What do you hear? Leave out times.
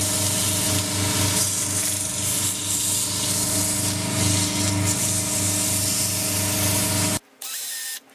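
Wood lathe running with a turning tool cutting the spinning wood, a steady hum under a hiss of shavings.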